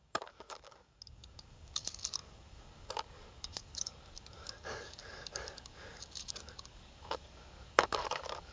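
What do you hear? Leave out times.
Sharp metallic clicks of a semi-automatic pistol being handled and brass cartridges being pressed one by one into its magazine.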